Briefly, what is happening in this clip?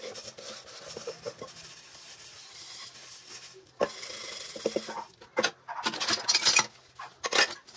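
Washing up by hand: metal pots, pans and a mesh strainer clink and knock together in a sink in irregular sharp strikes, with sponge scrubbing and water between them.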